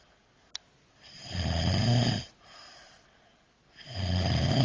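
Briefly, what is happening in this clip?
A man snoring in deep sleep.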